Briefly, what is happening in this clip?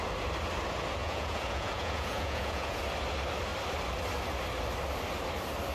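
Freight train of loaded timber wagons rolling across a concrete rail bridge: a steady rumble of wheels on rail.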